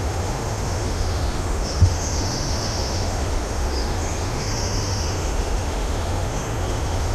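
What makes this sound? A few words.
insects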